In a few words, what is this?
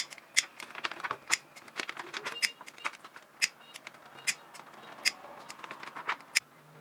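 plastic handling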